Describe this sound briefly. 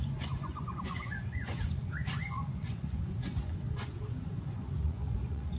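Tropical forest ambience.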